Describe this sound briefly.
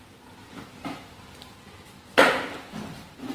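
A few knocks and clatters of hard objects being handled.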